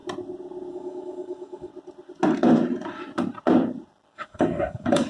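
Router packaging being picked up and handled: a run of short rustles and knocks from about halfway through. Before that, a faint steady hum.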